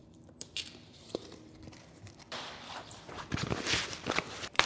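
Foam and paper packaging being pulled off a bicycle frame: tearing and crinkling, loudest in the middle, with a few sharp clicks.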